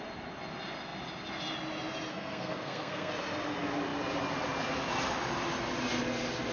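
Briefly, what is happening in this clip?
Airbus A321 airliner passing low overhead on final approach.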